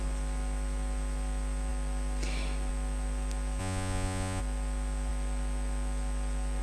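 Steady electrical mains hum with a stack of even tones and a faint hiss under it, with one brief faint rustle about two seconds in.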